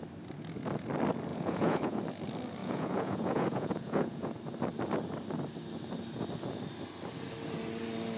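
Sport motorcycle engines running and revving, with wind buffeting the microphone in uneven surges. About seven and a half seconds in, a motorcycle close by settles into a steady engine note.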